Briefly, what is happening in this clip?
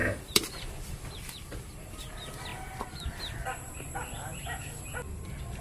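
Chickens clucking on and off.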